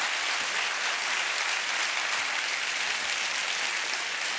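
Studio audience applauding, a steady clapping that holds at one level.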